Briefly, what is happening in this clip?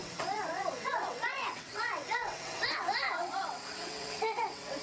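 Air Hogs Vectron Wave toy flying saucer hovering, its small electric motor and propeller giving a steady whine that shifts a little in pitch.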